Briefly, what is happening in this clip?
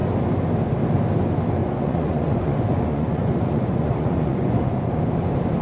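Scania P410 truck's diesel engine running at a steady cruise, heard from inside the cab with tyre and road noise.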